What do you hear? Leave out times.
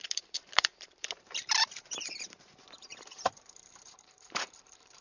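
Irregular light clicks, taps and short scrapes of hands working on the top of the engine's fuel injection unit, checking the injector harness connectors for one that has pulled loose.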